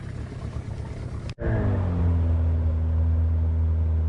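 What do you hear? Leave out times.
A canoe's outboard motor running.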